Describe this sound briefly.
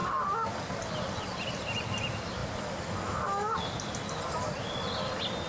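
Waterbirds calling.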